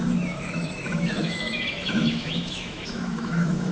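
Eurasian tree sparrows chirping, a cluster of quick high chirps and short glides in the middle, over a low, uneven background sound.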